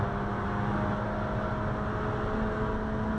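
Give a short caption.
In-cabin sound of a Seat Leon Cupra 280's turbocharged 2.0-litre four-cylinder engine pulling hard at high speed.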